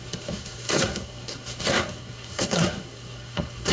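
A large chef's knife mincing onion on a cutting board: about six sharp knocks of the blade on the board at an uneven pace, over a faint steady low hum.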